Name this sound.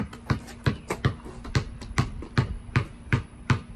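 basketball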